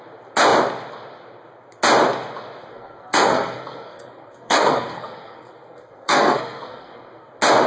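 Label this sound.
rifle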